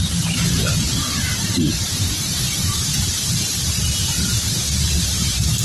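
Outdoor background: a steady low rumble with faint bird chirps, and a short low hum from a person about one and a half seconds in.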